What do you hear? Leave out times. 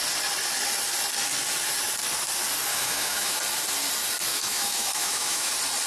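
Small model tram running on a circular model track: a steady hissing whir of motor and wheels with a few sharp clicks, the loudest just before it cuts off.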